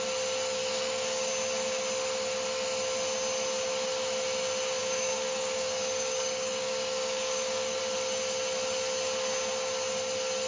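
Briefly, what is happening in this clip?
Vacuum cleaner running steadily with a constant whine over the rush of air, its brush nozzle drawn over the open disc compartment of a PS3 Super Slim.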